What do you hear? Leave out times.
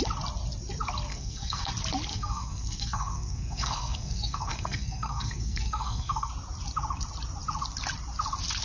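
Water splashing and trickling as a mesh fish trap is hauled through and lifted out of shallow muddy water.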